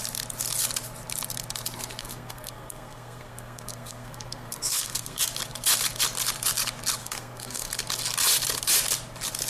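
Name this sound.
card pack wrapper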